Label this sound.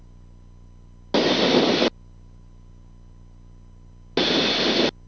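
radio static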